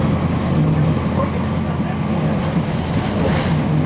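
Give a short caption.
Cummins ISL9 diesel engine of a NABI 40-foot transit bus heard from inside the passenger cabin, running through a ZF Ecolife six-speed automatic, its drone rising and falling several times.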